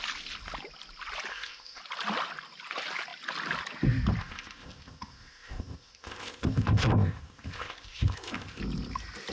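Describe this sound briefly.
Water splashing and sloshing around a canoe as a person wading beside it climbs aboard, with irregular knocks and bumps against the hull.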